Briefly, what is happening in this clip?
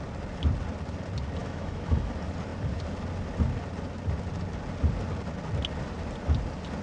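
Heavy rain on a car's windshield and roof, heard from inside the car.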